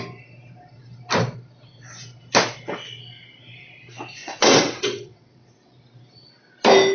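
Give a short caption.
A series of separate sharp clinks and knocks at uneven intervals, some ringing briefly, with quiet gaps between them.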